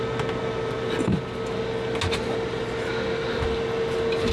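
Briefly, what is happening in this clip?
Scattered light clicks, knocks and rubbing as equipment and cables are handled inside a wooden cabinet, over a steady electrical hum.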